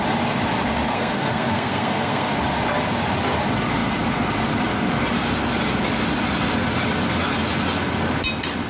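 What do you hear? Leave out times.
Bacon and onions sizzling in a frying pan, with scattered pops.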